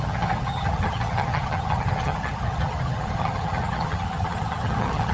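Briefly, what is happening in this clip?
Heavy diesel engines of a Shantui crawler bulldozer and a tipping dump truck running steadily. The sound grows gradually louder as the bulldozer works its blade into a pile of soil.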